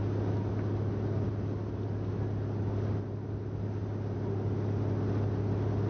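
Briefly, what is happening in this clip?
Noisy wooden river boat's engine running steadily under way, with a rush of water and wind over it.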